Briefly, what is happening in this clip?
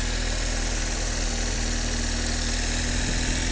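Motorcycle engine running steadily at low speed in a low gear, with wind rushing over the microphone.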